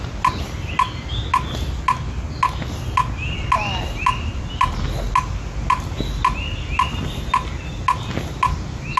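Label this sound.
metronome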